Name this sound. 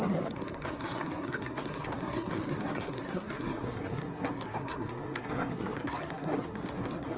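wind noise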